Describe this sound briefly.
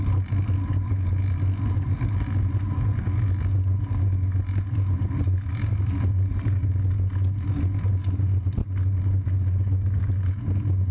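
Loud, steady low rumble of wind buffeting and road vibration picked up by a GoPro Hero 2 on a bicycle's seat post, riding along a paved path into a strong wind.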